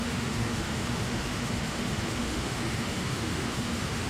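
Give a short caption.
Garden fountain jets splashing into a pond: a loud, steady rushing noise with no change throughout.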